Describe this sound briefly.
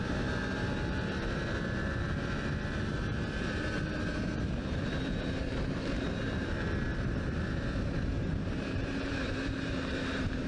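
Modenas Ninja 250's parallel-twin engine accelerating.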